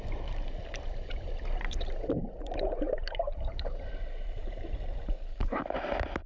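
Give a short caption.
Muffled underwater noise: water sloshing and gurgling against a camera housing over a low rumble, with several louder bubbling surges whose pitch sweeps up and down.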